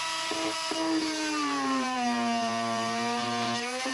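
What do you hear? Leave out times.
Corded oscillating multi-tool cutting through a tab on a radiator fan shroud. Its motor whine sags in pitch and recovers again and again as the blade bites and eases off under load.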